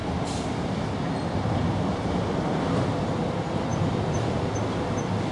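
Steady low rumble of distant traffic. A brief hiss comes about half a second in, and from about four seconds in there are faint high chirps about twice a second.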